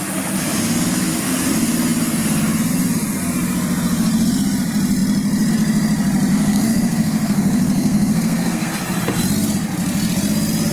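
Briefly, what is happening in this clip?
Nissan Patrol 4x4 engine running under load as it crawls through mud.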